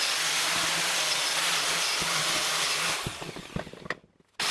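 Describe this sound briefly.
A grinder's wire wheel running against a rusty suspension steering knuckle, stripping off the rust with a steady, loud whir.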